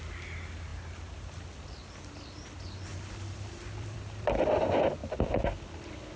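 Handling noise on the recording camera as it is grabbed and adjusted: a sudden loud rubbing rustle about two-thirds of the way in, then three or four quick knocks.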